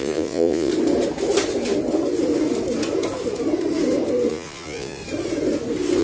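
Many domestic pigeons cooing together in a loft, a continuous overlapping low warble that dips briefly about four and a half seconds in.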